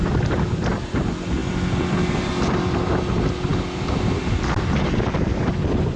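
Wind buffeting the microphone on a motorboat under way, with the boat's engine running underneath and water rushing past.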